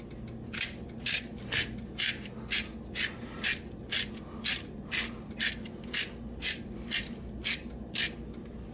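Hand-twisted pepper grinder cracking peppercorns, about sixteen short ratcheting grinds at roughly two a second, followed by a single knock near the end.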